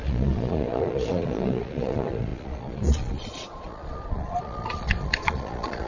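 Long-handled metal beach sand scoop digging into packed sand and lifting a load, with gritty crunching and scraping over a steady low rumble. A few faint short beeps from the Minelab Equinox 800 metal detector come near the end.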